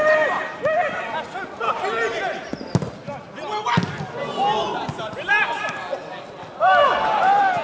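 Pitch-side sound of a football match: players and spectators shouting, with the loudest calls at the start and near the end, and a football struck twice, about a second apart, near the middle.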